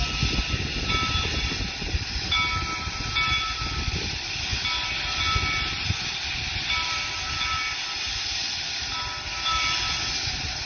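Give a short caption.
Denver & Rio Grande Western No. 168, a 4-6-0 steam locomotive, hissing as steam vents from its cylinders, over a low rumble as it works slowly.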